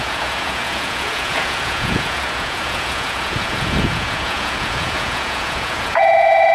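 Diesel railcar of the Amagi Railway AR300 series running at a station platform, a steady engine hum with a few low thumps. Near the end a loud, sustained two-note horn sounds.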